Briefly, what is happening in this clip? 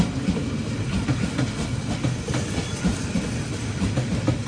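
Argo Bromo Anggrek passenger train's coaches passing close by, steel wheels rumbling and clattering over the rail joints.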